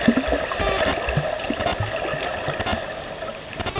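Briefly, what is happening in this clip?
Underwater sound picked up by a camera in its waterproof housing during a snorkel: a steady muffled hum of the water.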